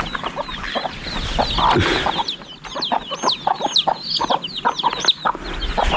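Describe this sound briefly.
Young chicks peeping in many quick, high-pitched, down-sliding notes, over the shorter, lower clucks of hens.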